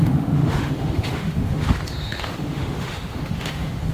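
Footsteps of a person walking along a dirt forest trail, about two steps a second.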